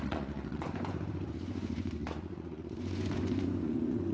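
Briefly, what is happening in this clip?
Consumer fireworks going off overhead with several sharp bangs and some crackle, over the steady low rumble of a vehicle engine running close by.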